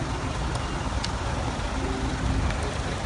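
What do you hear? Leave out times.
Steady low rumble of idling vehicle engines and road noise.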